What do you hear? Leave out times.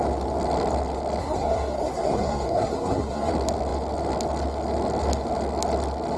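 Riding noise picked up by a bicycle-mounted rear-facing camera: wind rushing over the microphone and road rumble through the frame, steady.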